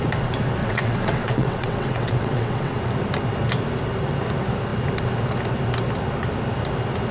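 Small, irregular clicks and taps of a 3D-printed plastic hinge being handled and fitted onto the hinge pin of a Pimax Vision 8kX VR headset, over a steady low hum.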